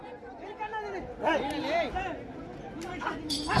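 Men's voices talking and calling out over each other, with a loud, sudden shout near the end.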